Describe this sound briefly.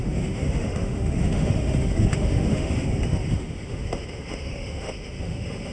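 Wind rushing over a helmet-mounted camera's microphone, mixed with mountain bike tyres rumbling over a dirt trail at speed.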